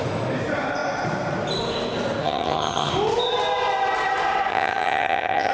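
Volleyball rally in an echoing sports hall: the ball is struck several times with sharp slaps, and sneakers squeak on the court. From about three seconds in, players shout as the point is won.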